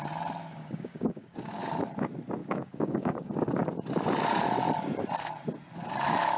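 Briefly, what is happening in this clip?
BMW X5 xDrive SUVs stuck in snow, engines revving as their wheels spin without getting out.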